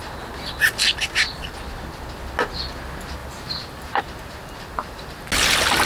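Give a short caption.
A cleaver knocking sharply on a wooden chopping board a few times, with faint bird chirps behind.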